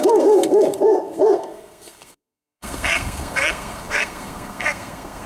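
A goose honking in a rapid run of about seven calls for roughly two seconds. After a brief cut, four short, harsh sounds ring out over a steady outdoor hiss.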